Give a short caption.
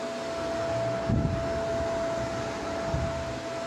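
Vacuum cleaner running steadily with a constant motor whine.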